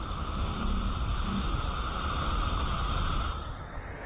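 Wind rumbling on the microphone of a car-mounted camera as the car drives, over a steady hiss of tyres on wet pavement; the higher hiss falls away near the end.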